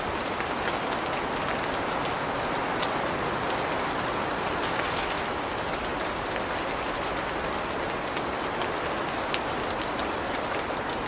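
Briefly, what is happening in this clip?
Steady rain falling on tree leaves: a dense, even patter with single drops ticking sharper through it.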